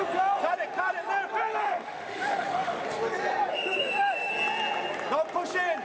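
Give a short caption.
Many overlapping, indistinct voices of a crowd of coaches and spectators in an arena, shouting and talking continuously.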